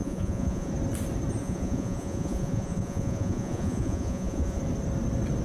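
An insect's steady high-pitched trill over a constant low rumble and a faint steady hum, with a short click about a second in.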